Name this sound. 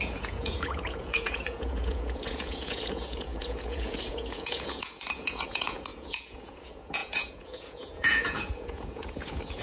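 spoon and bowl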